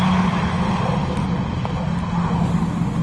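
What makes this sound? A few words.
jet airliner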